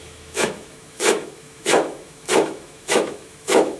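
Large kitchen knife chopping a pile of green herbs on a wooden board: eight evenly spaced strokes of the blade through the herbs against the wood, about one and a half a second, each a short scrape.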